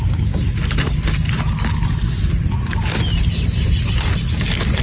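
Rabbit chewing a piece of raw carrot close to the microphone: irregular crisp crunching clicks over a low steady rumble.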